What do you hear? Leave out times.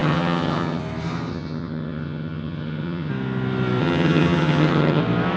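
Ducati Panigale V4 sport bike's V4 engine revving hard, its pitch climbing and dropping repeatedly through the gears.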